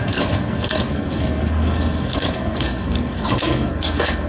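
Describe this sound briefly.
Heavy plaid fabric rubbing and scraping as it is pushed and shifted on a sewing machine bed.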